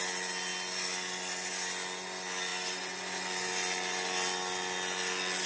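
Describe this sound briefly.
Table saw running and ripping lengthwise through thick hardwood beams: a steady motor hum under the noise of the blade cutting.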